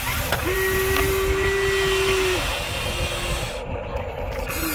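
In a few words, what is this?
RC excavator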